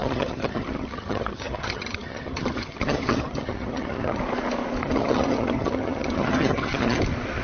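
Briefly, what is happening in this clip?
Mountain bike ridden over a rough dirt trail: tyres crunching on gravel and stones, the bike rattling and knocking over bumps, with a steady hum underneath.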